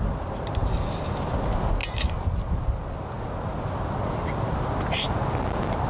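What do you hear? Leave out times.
Steady, fairly loud low outdoor rumble throughout.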